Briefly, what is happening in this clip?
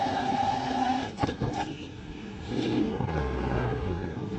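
FPV quadcopter's electric motors and propellers whining at steady throttle, heard from the onboard camera.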